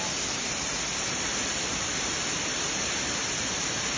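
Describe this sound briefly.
Steady rushing roar of a large waterfall pouring into a pool.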